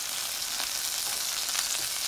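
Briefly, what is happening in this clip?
Wagyu ribeye steak and vegetables sizzling in a cast-iron skillet.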